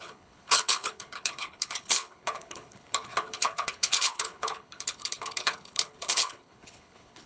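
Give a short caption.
Metal hand tools clinking and rattling against steel in a quick, irregular run of clicks and knocks while working around the hydraulic hose fittings.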